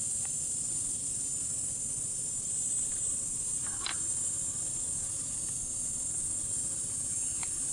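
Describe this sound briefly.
Steady high-pitched insect chorus.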